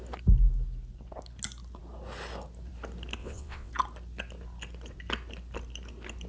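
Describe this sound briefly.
Close-miked chewing and biting of tteokbokki and fried snacks: wet clicks and crisp crunches in quick irregular succession over a steady low hum.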